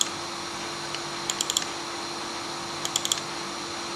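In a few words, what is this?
computer mouse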